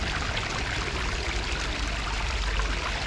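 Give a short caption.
Running water, splashing steadily and evenly, with a low rumble underneath.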